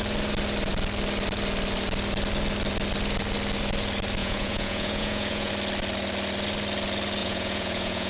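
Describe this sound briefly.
A 1/3-scale model Kinner B5 five-cylinder radial engine running steadily with its propeller spinning.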